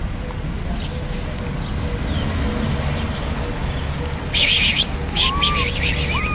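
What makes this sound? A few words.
animal call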